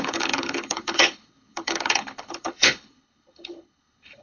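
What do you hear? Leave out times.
Small magnetic balls clicking and rattling as built pieces are handled and snapped together by hand, in short bursts with pauses between.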